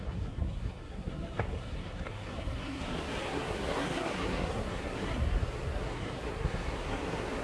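Wind buffeting the microphone over sea surf washing against rocks, with one wave swelling louder in the middle. A couple of faint clicks about one and a half seconds in.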